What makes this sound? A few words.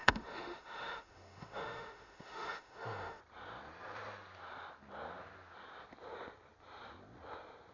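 breathing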